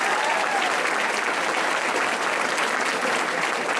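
Audience applauding: steady clapping of many hands.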